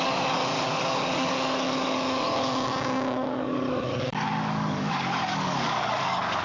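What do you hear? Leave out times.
Drift cars on track: engines revving hard, pitch rising and falling over and over as the throttle is worked, with tyres squealing through the slides.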